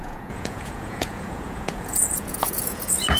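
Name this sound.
sound effects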